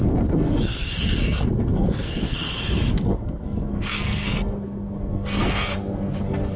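Wind buffeting the microphone on an open boat, a constant low rumble, with a hissing swish about once a second and a faint steady hum for a few seconds in the middle.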